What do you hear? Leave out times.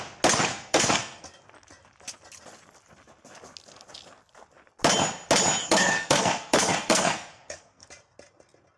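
Semi-automatic pistol fired in fast strings of shots at steel targets, with the steel plates ringing on hits.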